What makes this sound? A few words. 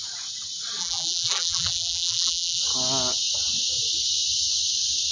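insects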